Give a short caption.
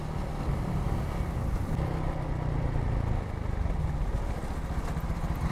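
Motorcycle engine running while riding, over a steady rushing noise.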